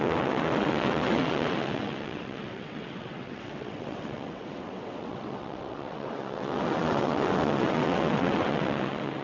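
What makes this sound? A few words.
ocean waves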